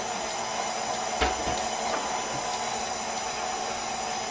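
Stand mixer running steadily, its motor whirring as it beats a cream cheese and butter filling, with one knock about one and a half seconds in.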